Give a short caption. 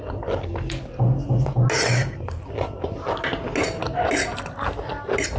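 Cutlery clinking and scraping against a plate, with chewing, as a plate of egg noodles is eaten: scattered sharp clicks and short scraping bursts.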